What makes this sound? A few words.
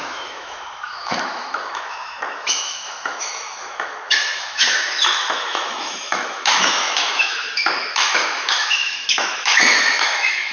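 table tennis ball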